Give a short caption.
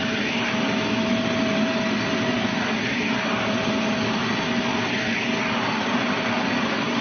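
Truper ASP-06 wet/dry shop vacuum running steadily while its floor nozzle sucks up water from tile.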